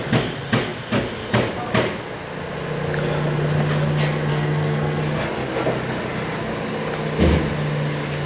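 Hammer blows on timber, about six in quick succession at roughly two and a half a second, then one more knock near the end, over the steady hum of a mobile crane's engine running.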